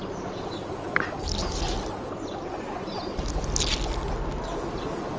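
Half a lemon squeezed by hand, with faint, soft squelches and its juice dripping and trickling into a blender jar of mayonnaise.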